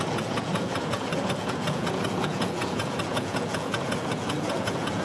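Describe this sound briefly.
Scale-model steam-driven frame saw cutting a wooden beam: the blades rasp back and forth through the wood in a rapid, steady rhythm. The small steam engine that drives it runs alongside.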